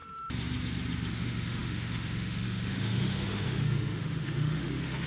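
Kia Ray light car's engine running steadily at idle, coming in abruptly about half a second in. A crow caws once just before.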